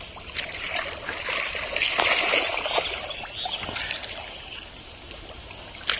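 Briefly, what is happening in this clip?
Thick mud and muddy water splashing and sloshing as hands dig through a drained pond bottom and catfish thrash in the sludge.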